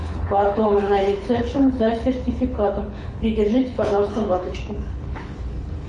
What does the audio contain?
Vaccination process sound in Russian Sputnik V covivak inoculation
пандемия эпидемия коронавирус ковид ковид19 ковидники вакцинация ковидиоты укол прививка антипрививочники
spuntik, coronovirus, pandemic